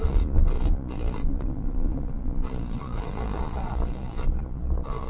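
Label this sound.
car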